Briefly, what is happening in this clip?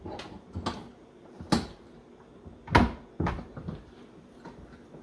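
Irregular metal clanks and knocks as a HydroVac vacuum brake booster part is turned over and clamped in a bench vise and worked with a hand tool, with a few sharper knocks standing out.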